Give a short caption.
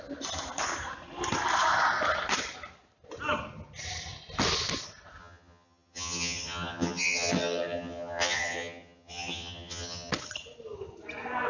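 Badminton rackets striking a shuttlecock in a rally.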